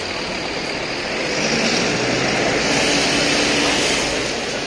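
A motor vehicle passing over steady city street noise, swelling from about two seconds in and fading away near the end.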